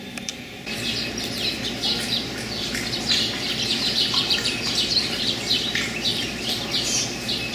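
Many small birds chirping at once in a dense, continuous chorus of short, high chirps. It starts abruptly about half a second in, after a brief quiet with a couple of faint clicks.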